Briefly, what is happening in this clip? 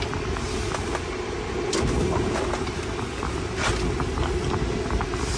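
A truck's engine and road noise heard from inside the cab while driving: a steady low rumble.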